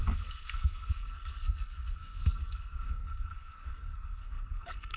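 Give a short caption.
A swimming setter dog stirring and splashing lake water, under a low wind rumble on the action-camera microphone and a faint steady high tone.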